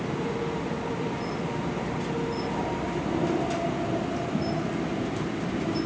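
Interior running noise of a light-rail car in motion: a steady rumble of wheels on the rails, with a faint shifting whine and a few light ticks.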